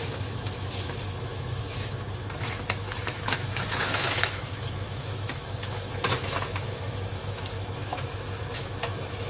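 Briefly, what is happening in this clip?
Water at a rolling boil bubbling in a stainless-steel pot.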